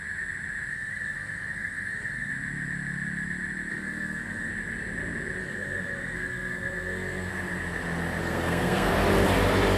Frogs chirping, motorcycle, Next to the lotus pond, Dogs barking
Zoom H2n MS+XY